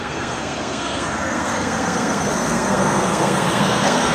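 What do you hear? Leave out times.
Jet airliner passing close by.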